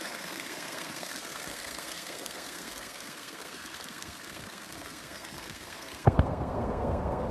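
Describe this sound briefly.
Water gushing from a pipe outlet and splashing onto rock: a steady rushing splash that slowly fades.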